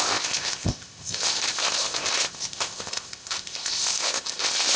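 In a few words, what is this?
plastic bag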